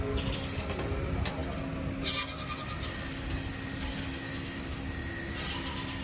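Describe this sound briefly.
ST35-12R CNC wire bending machine running as it feeds and bends a 4.5 mm wire.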